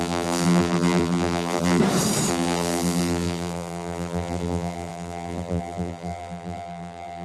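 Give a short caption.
Japanese level-crossing warning bell ringing in quick repeated strokes while Shin-Keisei electric trains, 8800 series, pass on the curve. Two trains go by one after the other with a lull between, their wheels clattering over the rail joints and briefly squealing as the first one passes.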